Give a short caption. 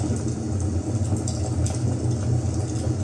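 A fire burning: a steady low rush of flames with many scattered crackles and pops.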